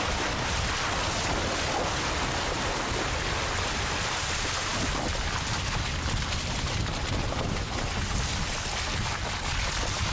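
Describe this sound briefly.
Car tyres rolling and churning through wet mud and slush, with a steady rush of wind on a microphone mounted on the outside of the car and a low rumble underneath.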